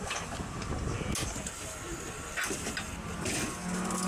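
A few sharp clicks and knocks inside a race car's cabin as the driver fastens his harness, over a low rumble. A steady hum sets in about three and a half seconds in, with the loudest knock.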